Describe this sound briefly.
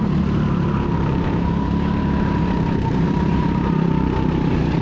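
Go-kart engine running steadily, with a thin whine that wavers slightly in pitch.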